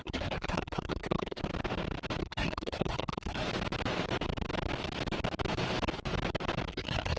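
Tornado wind and rain buffeting the vehicle, heard from inside the cab: a dense, unbroken rush of noise with rapid, irregular hits of rain and debris striking the body and windshield.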